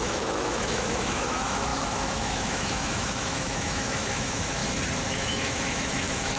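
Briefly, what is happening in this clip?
Radio-controlled model speedboat running at speed on a pond: a steady motor hum that shifts in pitch, with a hiss of spray that swells several times as the boat passes close.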